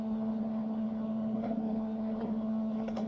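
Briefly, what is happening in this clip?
Steel flat bar being clamped against a steel tank door: scattered metal clinks and knocks.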